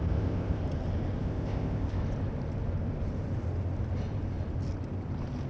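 Steady low rumble of wind buffeting the camera's microphone.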